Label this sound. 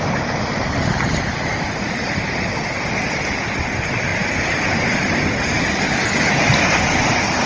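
surf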